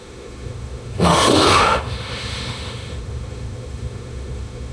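A person's hard exhale about a second in, followed by softer breathing, from the effort of pushing up into a full back bend.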